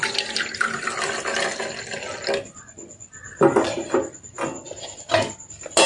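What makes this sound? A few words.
liquid pouring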